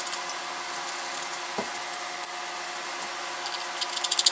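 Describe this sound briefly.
Hand sanding on carved walnut.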